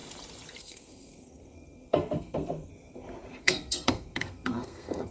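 Water pouring into a pot of potato soup, then several sharp clinks and knocks against the pot, loudest about three and a half seconds in.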